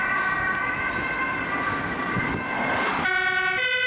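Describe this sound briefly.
Two-tone sirens of Dutch emergency vehicles on an urgent run, alternating high and low notes.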